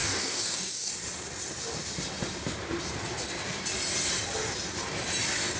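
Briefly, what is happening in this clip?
A freight train's open-top hopper cars rolling past close by: steel wheels on the rails make a loud, continuous rumble and rattle, with a few brief dips in level.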